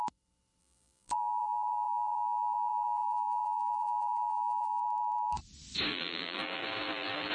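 Emergency Alert System attention signal: a steady two-tone beep at about 850 and 960 Hz. A short blip comes first, then after a brief gap the tone holds for about four seconds. It cuts off about two seconds before the end and gives way to a brief rush of noise and a busier, noisier sound.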